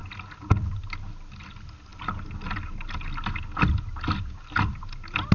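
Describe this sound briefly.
Kayak paddling picked up by a chest-mounted camera: many irregular knocks and clicks from the paddle and plastic hull over a muffled low rumble of water and movement that swells and fades with the strokes.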